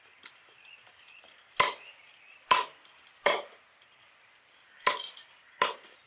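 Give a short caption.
Heavy cleaver chopping raw chicken on a wooden log chopping block: eight sharp chops, three in a row, a short pause.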